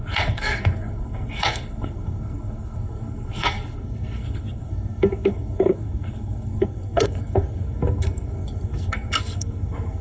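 Kitchen knife striking a wooden cutting board three times, sharply and a second or two apart, as avocado is cut into chunks. Lighter clicks and knocks of kitchen handling follow in the second half.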